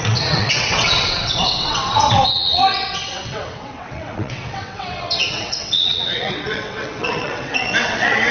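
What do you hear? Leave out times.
Basketball bouncing on a hardwood gym floor, repeated sharp impacts throughout, amid voices of players and spectators, all echoing in a large gymnasium.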